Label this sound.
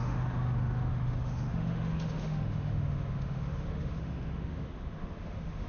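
vehicle engine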